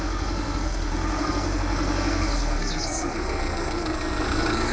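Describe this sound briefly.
Hyundai H-1 van towing a boat trailer drives up a dirt road and passes close by.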